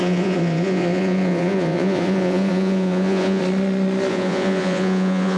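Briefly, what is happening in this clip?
Dodge Ram pickup's Cummins diesel inline-six at full throttle under load, pulling a weight-transfer sled.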